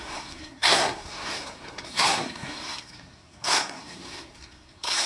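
Steel shovel scraping and scooping through a heap of wet concrete mix of cement, sand and gravel on a concrete floor, in regular wet, gritty strokes about one every second and a half.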